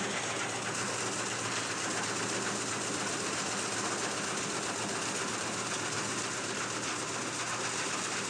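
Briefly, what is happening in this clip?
Paras 3 HP single-phase electric chaff cutter running, its blade wheel chopping dry fodder stalks fed into it in a loud, continuous chopping racket over the machine's steady hum.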